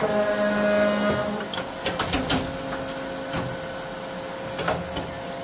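Tsune TK5C-50GL CNC cold saw running its automatic cut-and-index cycle: a steady machine hum, a pitched whine near the start that returns near the end, and sharp clicks and clanks of the clamp and feed mechanisms in between. The pattern repeats about every five and a half seconds, one part cut per cycle.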